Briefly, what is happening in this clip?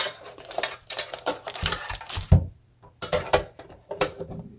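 A few clicks and knocks as a metal baseball card tin is handled and opened.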